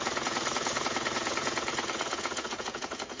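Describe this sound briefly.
USHA sewing machine stitching a straight seam through lace fabric: it starts with a click, speeds up to a fast, even run of stitches.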